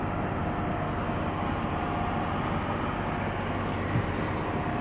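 Steady low rumble and hiss of a parked semi-truck's cab, with a faint steady whine above it and one small bump about four seconds in.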